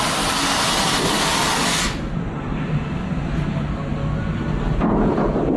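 A loud, steady hiss at a boat chute ride's loading station that cuts off sharply about one and a half seconds in. Then the quieter low rumble of the ride boat moving into the wooden tunnel, with a couple of knocks about four and a half seconds in.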